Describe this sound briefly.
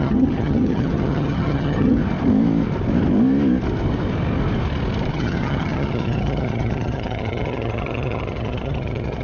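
Husqvarna enduro motorcycle engine revving on and off the throttle, its pitch rising and falling repeatedly.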